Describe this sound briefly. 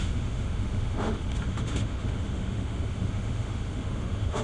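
Steady low rumble of a car's engine and tyres on a wet road, heard from inside the cabin.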